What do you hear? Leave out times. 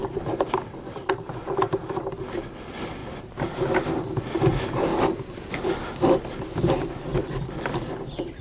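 Irregular plastic clicks, knocks and rattles of hands fitting the search coil's bracket onto the lower shaft of a SUFFLA metal detector and working its screw-and-knob fastener, over a steady high drone of insects.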